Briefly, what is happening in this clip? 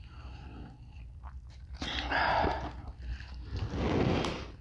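Cooked lobster tail shell cracking and crunching as it is pulled apart by hand.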